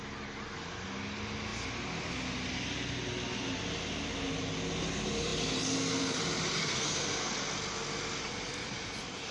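Alexander Dennis Enviro 400 double-decker bus pulling away from a stop, its engine note rising as it accelerates and at its loudest about five and a half seconds in, then easing as the bus moves off.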